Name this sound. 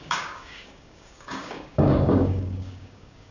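electric drill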